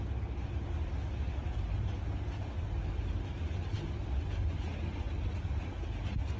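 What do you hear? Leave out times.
Steady low background rumble, with a few faint light ticks.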